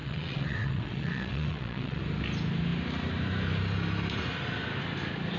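Low, steady mechanical rumble that swells a little toward the middle and eases off again.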